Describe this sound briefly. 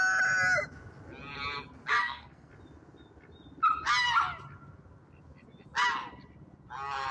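Domestic geese honking again and again in short calls.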